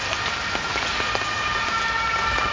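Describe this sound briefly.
Rain falling on a city street, a steady hiss with many scattered sharp drop ticks.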